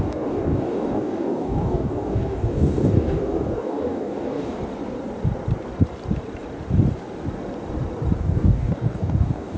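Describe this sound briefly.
Wind buffeting the microphone outdoors, an uneven, gusty low rumble that rises and falls.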